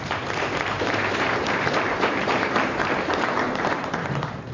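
Audience applauding in a hall, many hands clapping, dying away near the end.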